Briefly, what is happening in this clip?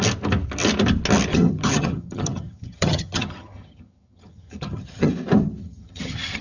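Repeated clicking, knocking and rubbing of the window glass and regulator parts being worked by hand inside a Honda Civic door, in three bursts with short pauses between them.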